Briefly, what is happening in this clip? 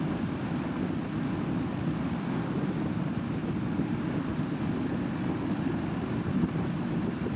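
Caterpillar 535D log skidder's diesel engine running steadily as the machine drives along a paved road, with wind buffeting the microphone.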